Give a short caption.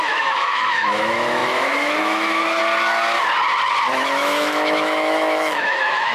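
A car sliding on spinning tyres.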